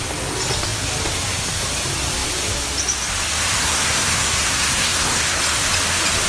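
Steady rushing of man-made waterfalls pouring over artificial rockwork, growing a little louder about three and a half seconds in.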